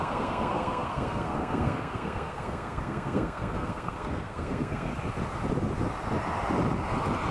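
Steady wind rush on the microphone and road noise from an e-bike running downhill at about 25 to 30 mph, with cars passing close alongside.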